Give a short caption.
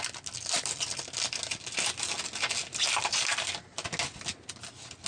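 A foil trading-card pack wrapper being torn open and crinkled. A few light rustles come first.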